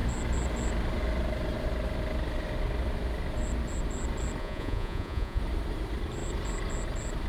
水圳森林公園, Zhubei City - construction sound
construction sound, Next to the pool, The voice of the ducks, sound of the birds
Hsinchu County, Taiwan, May 2017